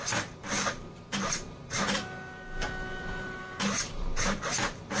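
Stepper motor driving a 3D-printer extruder feed gear whines steadily as it pushes wire through, broken by a servo-driven cutter arm snapping across to cut it, with sharp clicks about once a second.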